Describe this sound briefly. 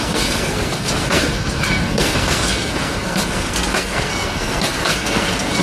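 Freight wagons rolling past close by, their wheels clacking steadily over the rail joints.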